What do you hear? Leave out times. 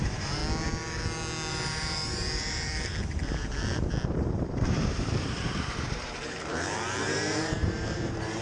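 Several 50cc two-stroke scooter engines revving hard for wheelies, their pitch climbing and dropping with the throttle.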